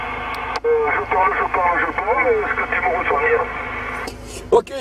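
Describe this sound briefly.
CB radio receiver on 27 MHz playing band-limited hiss with garbled voices coming through it, while the radio is retuned and switched to LSB single sideband. It sounds like searching for the other station. A few clicks and brief dropouts are heard as the settings change.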